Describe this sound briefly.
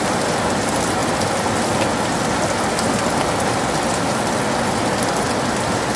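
Heavy rain pouring steadily onto a wet surface: an even, unbroken hiss of splashing with scattered sharper drop ticks.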